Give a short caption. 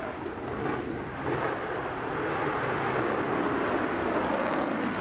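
P-51 Mustang's liquid-cooled V-12 Merlin engine running at low power as the fighter taxis, a steady propeller-engine drone.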